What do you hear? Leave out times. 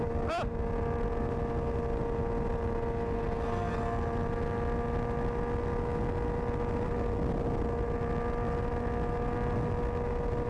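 Yamaha R1 crossplane inline-four with an aftermarket Competition Werkes exhaust, cruising at a steady engine speed, heard from the rider's helmet over heavy wind rumble.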